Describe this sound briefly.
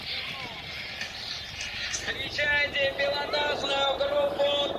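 Spectators' voices and chatter.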